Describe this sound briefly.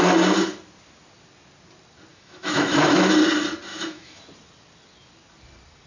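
A Hishiki Japanese rip saw cutting down the pins of a dovetail in an oak board.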